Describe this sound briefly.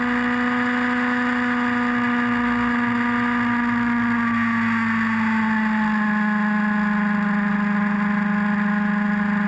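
Nitro two-stroke glow engine and rotors of an Align T-Rex 700N radio-controlled helicopter in flight, a loud, steady high buzz heard from a camera mounted on the helicopter.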